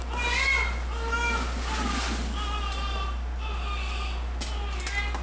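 Newborn baby crying in a string of short high-pitched wails, over a steady low hum.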